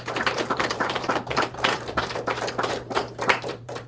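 A small audience applauding, individual claps distinct, starting suddenly and dying away near the end.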